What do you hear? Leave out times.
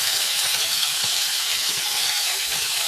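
Meat sate skewers frying in hot oil in a pan: a steady sizzling hiss.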